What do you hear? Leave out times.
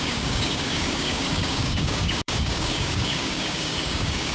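Birds chirping in short repeated notes over a low wind rumble on the microphone.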